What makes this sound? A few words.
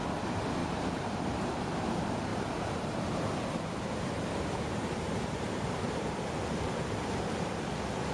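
stream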